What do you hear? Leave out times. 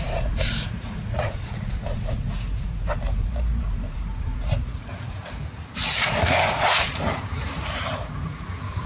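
A husky shifting about on the floor: soft rubbing and rustling of fur against the floor and the bed.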